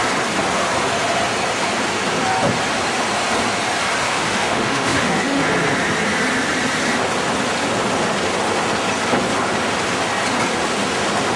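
Bucket-line gold dredge running: the chain of steel buckets climbs the digging ladder and tips wet gravel into the hopper. It makes a steady, loud din of machinery with gravel and water pouring.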